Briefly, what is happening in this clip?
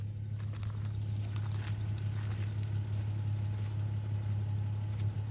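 Nissan GQ Patrol's TB42 petrol straight-six running at low revs as the four-wheel drive crawls slowly over a rocky creek crossing. A few stones click under the tyres.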